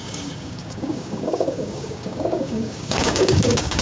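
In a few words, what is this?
pigeon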